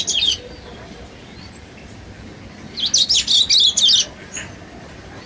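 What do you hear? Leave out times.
Caged finch singing a rapid, high twittering warble in two bouts.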